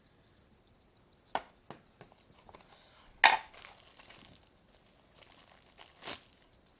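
Plastic packaging being handled while accessories are taken out of a phone box: a couple of sharp clicks, then a loud crinkle of a plastic bag about three and a half seconds in and a softer crinkle near the end. A faint steady high whine sits underneath.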